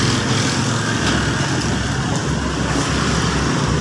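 A motor engine running steadily close by, a low even rumble that holds unchanged throughout.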